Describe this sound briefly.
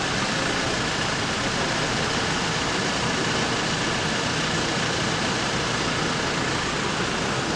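Steady, even rushing noise of road traffic as a line of cars moves slowly past.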